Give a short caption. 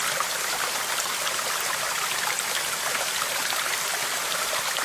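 A small, shallow stream babbling over rocks: a steady rush of flowing water, with many small splashes and trickles spattering through it.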